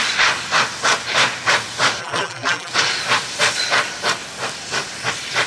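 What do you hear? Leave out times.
NSW C32-class 4-6-0 steam locomotive 3237 working hard with a passenger train, its exhaust chuffing in a loud, regular beat. The beats quicken and soften as it approaches.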